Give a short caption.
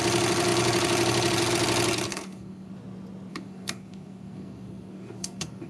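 Singer 66 sewing machine stitching at a steady fast rate in three runs.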